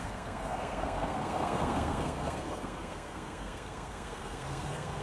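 Diesel locomotives idling with a steady engine rumble, swelling briefly about one and a half seconds in.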